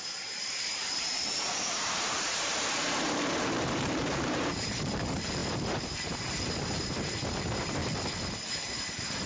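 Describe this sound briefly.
F/A-18 jet engines running loud on an aircraft carrier's flight deck, a dense rush of jet noise with a high, steady turbine whine.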